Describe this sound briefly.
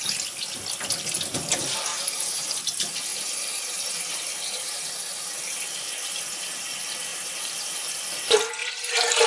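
Tap water running and splashing over a raw chicken carcass in a plastic colander in a stainless-steel sink while hands rub it clean.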